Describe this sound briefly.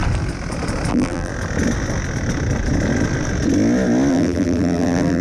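Off-road dirt bike engine being ridden hard, revs rising and falling constantly with the throttle and gear changes.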